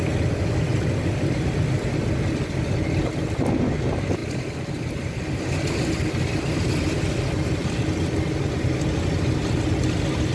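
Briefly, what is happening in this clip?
Steady low engine rumble of a boat under way, with water and wind noise over it.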